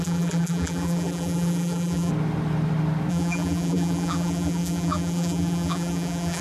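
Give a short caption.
Steady electrical hum from the band's gear.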